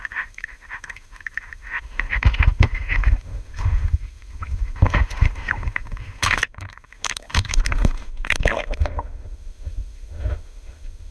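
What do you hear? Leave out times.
Lake water sloshing and gurgling around a camera at the waterline as it dips in and out of the water, with a constant low rumble and many sharp clicks and splashes.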